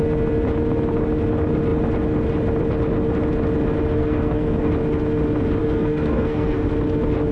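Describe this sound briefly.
Outboard motor of a small skiff running under way.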